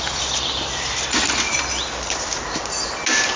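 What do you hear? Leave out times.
Irregular sharp knocks and clicks of lighting gear being handled on a raised cherry-picker basket.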